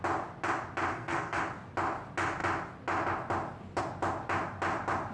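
Chalk writing on a blackboard: a quick, even run of chalk strokes, each a sharp tap with a short scrape, about three or four a second.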